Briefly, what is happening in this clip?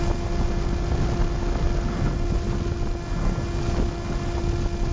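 Multiplex Easystar 2 RC glider's electric pusher motor and propeller, heard from the onboard camera: a steady whine at constant throttle over a low rumble of wind on the airframe and microphone.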